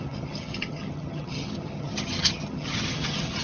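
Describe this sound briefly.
A man biting into and chewing a fried chicken sandwich, soft wet mouth sounds and small clicks.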